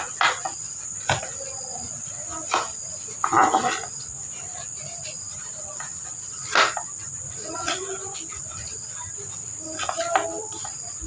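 A kitchen knife cutting tomatoes on a wooden cutting board: a handful of sharp knocks at irregular intervals, the loudest about six and a half seconds in. A steady high-pitched insect trill runs underneath.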